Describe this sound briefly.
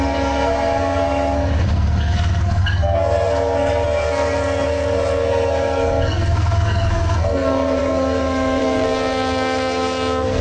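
CSX diesel freight locomotive sounding its horn in a long-long-short-long pattern over a low engine and wheel rumble, the usual grade-crossing signal.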